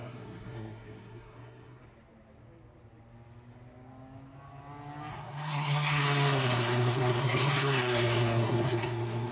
Silverstone Circuit, Towcester, UK - british motorcycle grand prix 2022 ... moto grand prix ......
british motorcycle grand prix 2022 ... moto grand prix free practice four ... outside of copse ... dpa 4060s clipped to bag to zoom h5 ...
England, United Kingdom, 6 August 2022, 13:30